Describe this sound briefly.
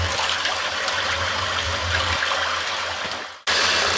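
Russell Hobbs electric hand mixer whipping cream in a glass bowl: its motor hums steadily as the beaters churn through the cream.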